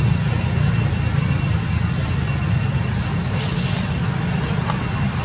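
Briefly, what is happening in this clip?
Steady low hum of motor-vehicle engines.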